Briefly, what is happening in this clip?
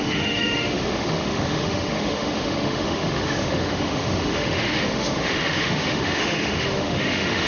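R160B Siemens subway car running along the track, a steady rumble of wheels on rail.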